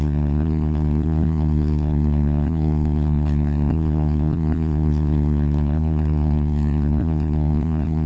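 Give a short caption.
A car-audio system of twelve 15-inch subwoofers in a large fourth-order bandpass box, playing a bass-heavy track loud, heard inside the vehicle's cabin.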